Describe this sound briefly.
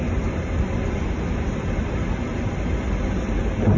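Steady low rumble of a car heard from inside the cabin while driving on a wet road.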